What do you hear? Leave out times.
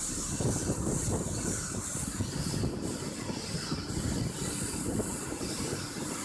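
John Deere 6830 tractor's six-cylinder engine and a McHale Fusion 3 baler-wrapper running steadily.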